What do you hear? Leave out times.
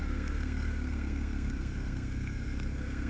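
Tracked Yamaha Rhino 700 side-by-side running steadily under way through deep snow, its engine and drivetrain making a continuous drone.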